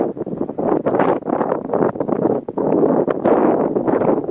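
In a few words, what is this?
wind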